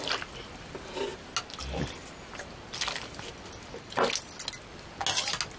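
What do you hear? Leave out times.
Metal ladle scraping and clinking against a steel pan and steel plates as cooked rice is dished out, in a run of separate scrapes and clinks.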